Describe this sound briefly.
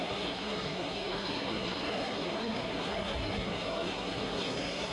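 Steady running noise of radio-controlled model trucks over the hum of a busy exhibition hall.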